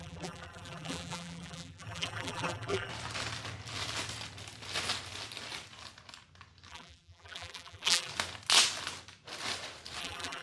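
Clear plastic packaging bags crinkling and rustling as a wrapped speaker is handled and lifted out of its box. The crinkling is irregular, with its loudest crackles about seven and a half to eight and a half seconds in.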